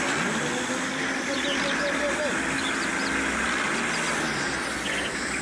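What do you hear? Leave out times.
A motorized miniature model tractor runs steadily as it pulls a loaded trailer through mud.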